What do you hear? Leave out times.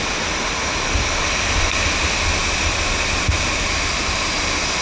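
Water rushing down the cascades of a waterfall: a steady hiss.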